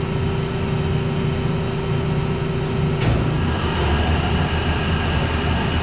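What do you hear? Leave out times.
Hardinge HC chucker lathe running steadily with one held tone.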